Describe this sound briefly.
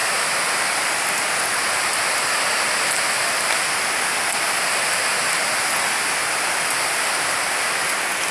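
Steady, even rushing hiss of outdoor ambience, strongest in the high range, with a few faint clicks.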